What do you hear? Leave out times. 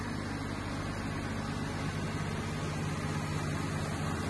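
Diesel engine of a Wirtgen W 100 F cold milling machine running steadily.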